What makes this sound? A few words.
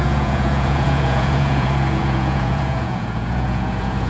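tractor engine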